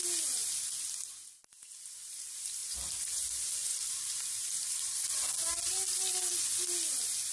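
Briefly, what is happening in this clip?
Oil sizzling under raw potato slices frying on a double grill pan.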